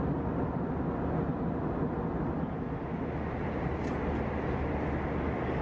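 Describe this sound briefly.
Airbus A321 cabin noise.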